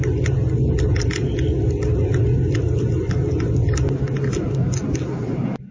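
Molten metal pouring from a ladle into a sand mould: a steady low rumbling with scattered faint crackles, cutting off suddenly near the end.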